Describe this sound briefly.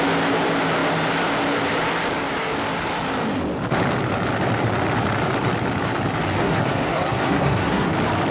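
Supercharged fuel funny car engine running.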